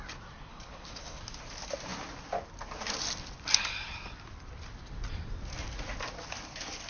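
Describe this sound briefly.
Dry brush and twigs rustling, scraping and crackling as armfuls of cut branches are gathered by hand, in several noisy bursts.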